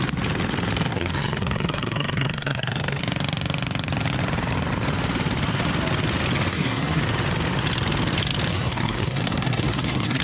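Small single-cylinder minibike engine running steadily at an even pace.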